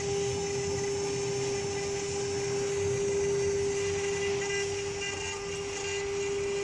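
Two spindles of a small 6015 CNC router running together, engraving a pattern into a wooden board: a steady whine over the noise of the bits cutting.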